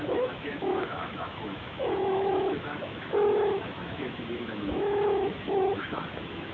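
Cat meowing faintly: four drawn-out, level-pitched calls in the middle stretch, the first the longest.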